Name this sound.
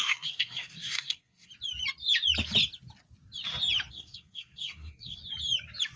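chicken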